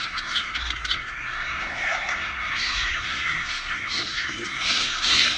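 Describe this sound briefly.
Rural bird ambience: many birds calling and chirping at once in a dense chorus.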